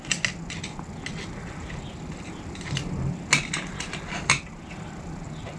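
Light, scattered clicks and taps of a thin rod poking inside the bore of a tractor hydraulic valve body, working loose a small check ball and pin retainer; a few clicks just after the start and a handful more around the middle.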